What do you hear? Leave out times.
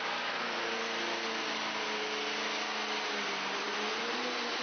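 Turbocharged diesel engine of a Pro Stock pulling tractor running flat out under load as it drags the sled.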